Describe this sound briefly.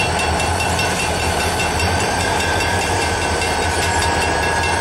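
Diesel locomotives working hard at high throttle, hauling a heavy loaded scrap train slowly up a grade.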